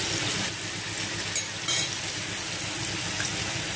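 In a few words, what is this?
deep frying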